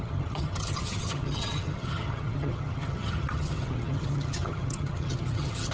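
Serpentine belt being worked off the engine's pulleys with a tensioner tool: scattered light clicks and rubbing, with one sharper click about three seconds in, over a steady low hum.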